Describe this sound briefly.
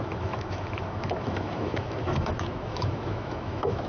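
A screwdriver prying at a 1992 GMC 3500's dash-top speaker and its plastic dash, with scattered clicks, knocks and scrapes.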